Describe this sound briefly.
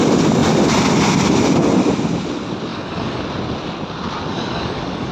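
Small waves breaking and washing up on a sandy beach in slow swells, with wind on the microphone.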